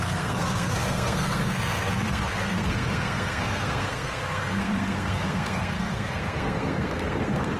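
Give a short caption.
Model freight train cars rolling past on the track: a steady rumble and clatter of small wheels on rail.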